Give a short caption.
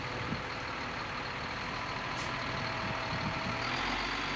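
Diesel engines of military cargo trucks idling, a steady heavy mechanical noise.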